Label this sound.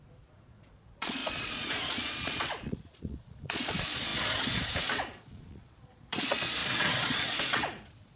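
screwdriver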